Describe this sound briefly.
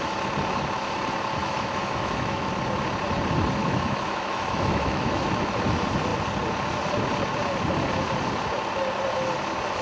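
Fire engine's diesel idling with a steady whine.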